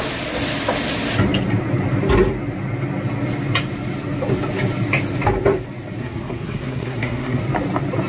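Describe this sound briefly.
Sliced onions sizzling in a non-stick wok as a wooden spatula stirs them, with a little sugar added and no water so the onions caramelize.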